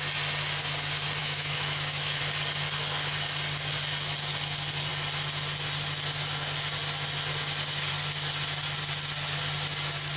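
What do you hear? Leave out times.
Shielded metal arc (stick) welding: the arc of a cellulosic 6010/8010-type electrode crackles and hisses steadily as it runs a downhill pass on 4-inch, 0.188-wall carbon steel pipe, with a steady low hum underneath.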